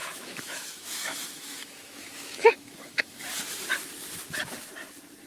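Schnauzer giving a short, high bark about two and a half seconds in, then a second, briefer one half a second later, with soft rustling in between.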